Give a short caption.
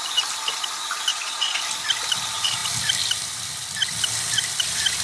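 Water running from a bathtub tap into the tub.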